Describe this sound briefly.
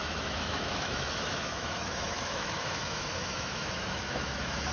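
Heavy trucks' diesel engines running as the trucks drive past one after another, with tyres hissing on a wet road.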